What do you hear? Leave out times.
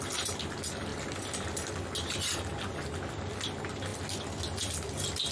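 A metal slotted spatula scraping and knocking against a large stainless steel wok as shell-on seafood is turned over, in irregular strokes.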